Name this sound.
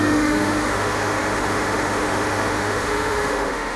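tractor engine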